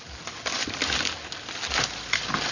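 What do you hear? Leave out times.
A wooden pole being jabbed and worked into dry forest soil among leaf litter.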